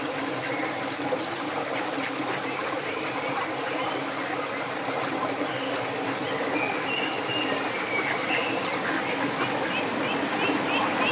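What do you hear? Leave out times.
Waterfowl calling in short, scattered notes over a steady rush of flowing water.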